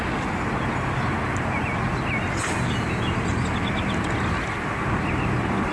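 Steady low outdoor background noise by a pond, with a few faint bird chirps and one sharp click about two and a half seconds in.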